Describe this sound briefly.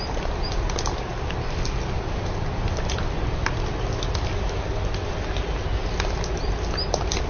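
Scattered light clicks and taps of hands handling a bare-rooted dracaena, a ceramic bonsai pot and a metal tray, over a steady low room hum. A few faint, very short high chirps come through now and then.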